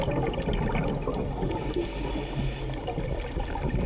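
Underwater ambience picked up by a diver's camera in its housing: a muffled, steady low water rush with faint scattered clicks.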